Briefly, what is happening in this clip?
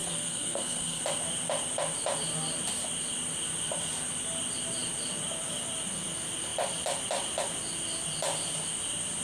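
Marker pen on a whiteboard: scattered clusters of quick taps and short strokes as a circuit diagram with zigzag resistors is drawn, over a steady high-pitched trill.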